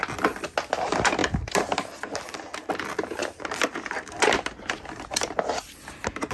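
An upright vacuum's power cord being wound by hand around its cord hooks. The cord rubs and clicks irregularly against the hooks and the plastic body, then stops near the end.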